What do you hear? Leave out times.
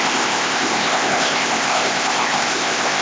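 Shallow creek water running over stones in a riffle, a steady, even rush of flowing water.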